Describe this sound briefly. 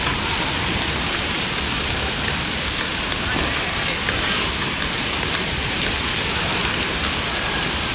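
Steady hiss of water rushing through a PVC irrigation pipe outlet as its valve is handled.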